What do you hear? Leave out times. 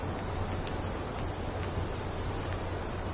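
Crickets trilling steadily: one continuous, unbroken high-pitched tone.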